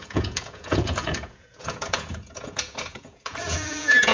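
Metal clunks and rattles from the front suspension of a 1983 Buick Regal, its steering knuckle and lower control arm, as the arm is let down on a floor jack. Near the end comes a louder metal scraping creak.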